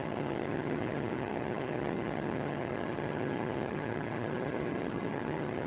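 Steady, even rumble of a large factory hall's background noise, with no distinct knocks, clicks or changes in pitch.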